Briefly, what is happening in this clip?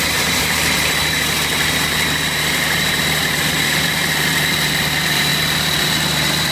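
Caterpillar 3456 inline-six diesel generator set running at a steady speed: a constant low engine drone with a thin high whine over it.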